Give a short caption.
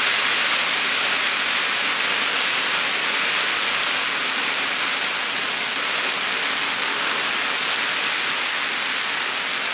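Ground fountain firework spraying sparks with a steady, loud hiss.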